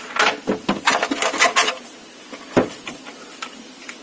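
Clear plastic blister tray of spare earbud tips being pulled out of a box's foam insert and handled: a quick run of plastic crinkles and clicks, then a single click a little later.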